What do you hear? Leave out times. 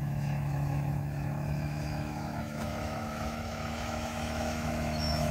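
Distant, steady drone of a 120-inch Turbo Bushmaster RC airplane's DA-70 twin-cylinder two-stroke gas engine with a canister muffler in flight.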